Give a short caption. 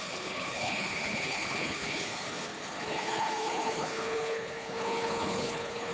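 Elgin Whirlwind vacuum street sweeper passing with its engine and vacuum fan running.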